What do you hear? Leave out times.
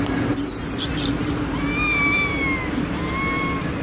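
High animal calls.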